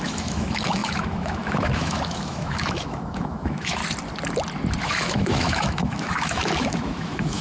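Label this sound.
rowboat oars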